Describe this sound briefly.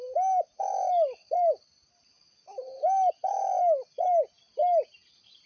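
Spotted dove (tekukur) cooing.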